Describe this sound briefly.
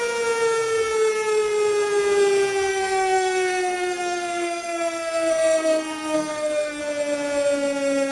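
Air-raid siren winding down.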